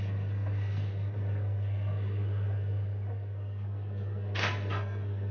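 Samsung microwave oven running while baking, a steady low electrical hum. A brief sharp click or rustle about four and a half seconds in.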